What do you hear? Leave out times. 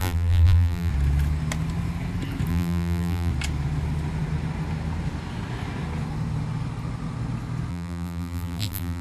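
A motor vehicle engine runs steadily as a low hum.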